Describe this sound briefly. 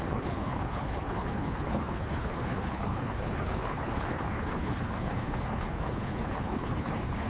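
Steady road noise of a car being driven through city traffic: a constant low rumble of tyres and engine.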